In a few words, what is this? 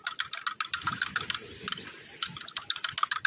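spoon stirring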